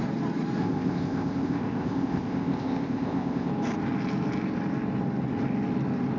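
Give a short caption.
Steady drone of stock-car racing engines running during a pit stop.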